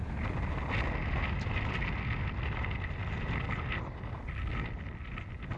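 Wind buffeting the camera microphone: a loud, steady low rumble, with scattered small ticks and splashes from the choppy water.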